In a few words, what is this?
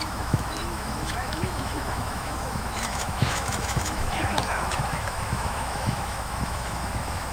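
horse hooves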